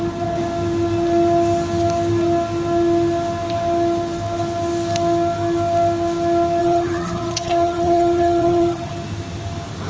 Soundscapes > Urban
Splott - Distant Horn - Wilson Street
A distant train horn, recorded from a garden on a Zoom H4N.
fieldrecording, wales